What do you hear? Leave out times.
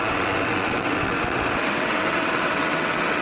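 Sea tractor's engine running at a steady pitch while it wades through the sea, with water rushing and splashing around its submerged wheels.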